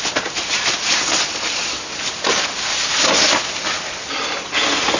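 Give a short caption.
Nylon fabric rustling and scraping as a bivy bag is spread out on a groundsheet.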